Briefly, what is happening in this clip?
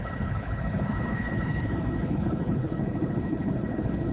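Helicopter engine and rotor heard from inside the cabin: a steady heavy rumble with a thin, steady high whine.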